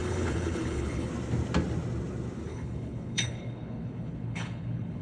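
Oster 792-A power threader running with a steady hum and hiss as its oil-flooded die head cuts threads on a rod; the cutting noise eases about two and a half seconds in. A sharp metallic clink with a short ring follows, then a softer knock.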